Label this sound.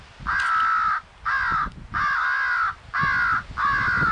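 crow call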